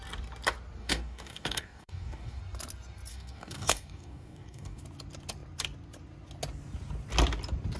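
Keys jangling and metal clicks as a key turns in a front-door deadbolt, then clicks and rattles from a Master Lock key lock box being handled. The loudest click comes about halfway through.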